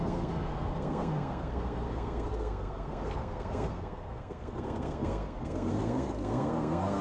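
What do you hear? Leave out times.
Enduro motorcycle engine, heard on board, revving up and down continuously as the rider works the throttle over the course.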